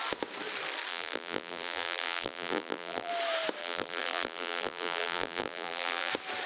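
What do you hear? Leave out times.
Fireworks display going off without pause.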